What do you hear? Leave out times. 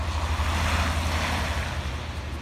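Wind buffeting the microphone as a heavy low rumble.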